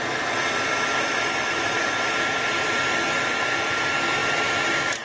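Stanley heat gun blowing hot air steadily, with a faint steady whine from its motor. About five seconds in it stops and the airflow runs down.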